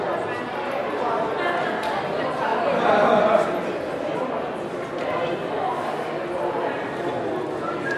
L'Aquila, Cantoni Portici - 2017-06-08 10-Portici Quattro Cantoni
Ripresa in nottura
L'Aquila AQ, Italy, 8 June 2017, 23:50